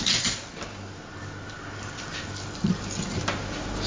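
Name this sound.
knife on fish bone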